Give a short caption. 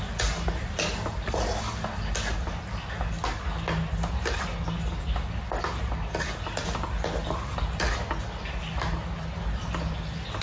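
Sliced sausages simmering and sizzling in sauce in an aluminium wok as a wooden spatula stirs them.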